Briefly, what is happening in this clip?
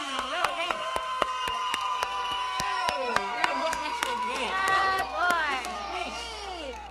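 A group of young children cheering and shouting together while clapping their hands.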